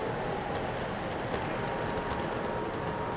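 MTH model train running along the layout's track, heard through a steady din with scattered small clicks.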